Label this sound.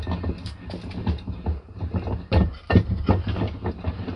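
belt grinder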